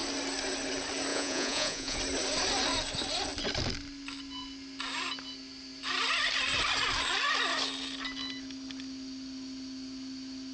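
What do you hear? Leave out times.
Brushless 1/8-scale RC rock crawler driving over creek rocks: its electric drivetrain whirs while the tyres and chassis scrape and clatter on stone. A steady hum runs underneath.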